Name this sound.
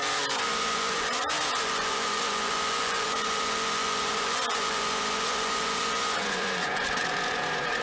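motorcycle engine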